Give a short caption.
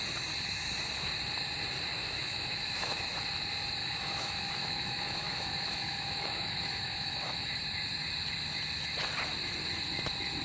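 Night chorus of crickets: several steady high pitches, one of them pulsing rapidly, holding without a break. A few faint clicks fall here and there.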